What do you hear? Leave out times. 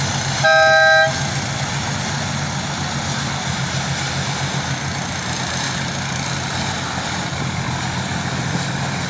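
Steady low engine drone.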